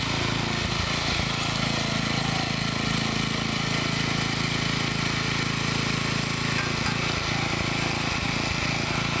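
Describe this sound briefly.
Small gasoline garden tiller running steadily under load as its tines churn through garden soil.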